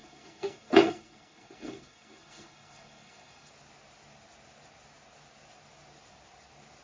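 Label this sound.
dough handling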